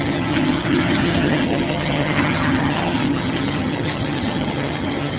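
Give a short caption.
A fire hose spraying water onto a burnt-out car, a steady hiss of spray and steam.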